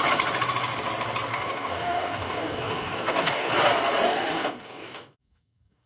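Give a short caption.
Drill spinning a 3-3/4 inch hole saw through a steel car hood, cutting the tach hole.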